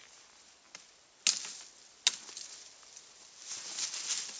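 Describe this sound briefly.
A thin sapling being cut with a knife and handled.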